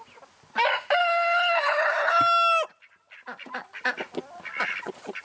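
Rooster crowing: one loud cock-a-doodle-doo about two seconds long, starting just over half a second in. It is followed by a run of short, softer calls from the flock.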